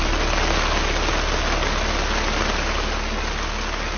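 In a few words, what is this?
rain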